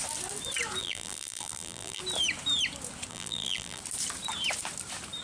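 A bird chirping: short falling chirps, about nine of them, often two close together. Under them is a rustling and slapping from the cast net and the fish being picked out of it.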